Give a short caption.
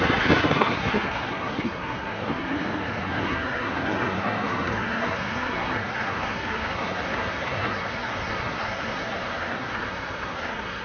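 A car driving on a snowy road.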